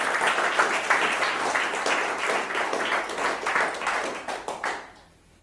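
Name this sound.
applause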